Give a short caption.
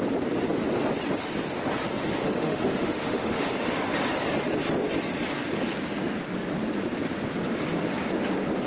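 Double-stack intermodal container train rolling past, a steady rumble of steel wheels on rail with repeated clicks.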